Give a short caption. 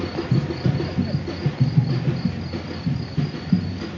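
Many runners' footsteps patting on a paved path, with a steady high chirping that repeats evenly throughout.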